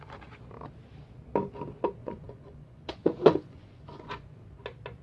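Hands handling a Kospet Prime 2 smartwatch, lifting it out of its box insert and setting it and its rubber strap down on a wooden table: a scatter of light clicks and knocks, the loudest about three seconds in.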